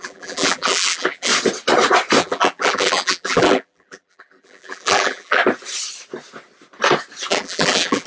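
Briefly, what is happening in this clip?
Shipping package being cut open with scissors and unpacked by hand: close, irregular rustling and crinkling of the packaging.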